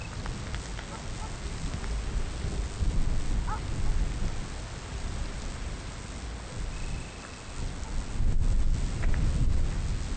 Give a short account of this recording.
Record by : Alexandros Hadjitimotheou